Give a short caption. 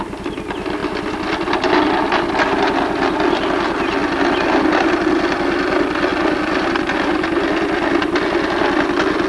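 Toy bubble lawn mower pushed across concrete: its plastic wheels and clicking mechanism rattle steadily.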